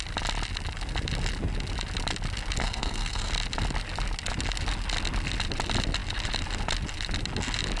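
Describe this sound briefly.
Mountain bike riding a dirt singletrack: a steady rush of wind and tyre noise with a constant stream of small clicks and rattles from the bike.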